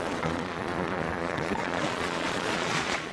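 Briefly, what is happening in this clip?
Large sheets of flipchart paper rustling and crackling as pages are handled and flipped over the top of the easel pad, with many sharp crackles throughout.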